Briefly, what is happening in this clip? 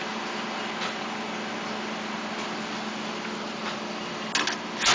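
Water-cooled desktop PC running: a steady hum from its cooling fans and pump over a constant hiss of moving air. A few sharp clicks and knocks cut in.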